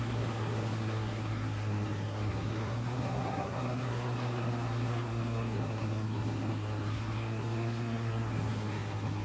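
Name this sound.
motor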